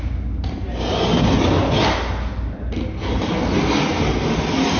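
Utility knife blade drawn along the joint between a painted baseboard and the wall, scoring it so the molding can be pried off: long scraping strokes with a brief pause about three seconds in.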